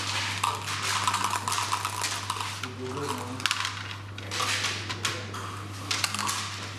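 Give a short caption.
Plastic backgammon checkers clacking and sliding on a wooden board, with dice being rolled, in a quick run of clicks and knocks over a steady low hum.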